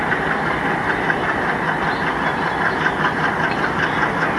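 ALCo diesel locomotive running steadily: a continuous engine rumble with a faint rhythmic ticking about four times a second.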